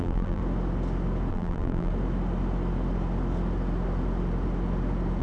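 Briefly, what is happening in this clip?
Engine of a piece of farm machinery running steadily at constant speed.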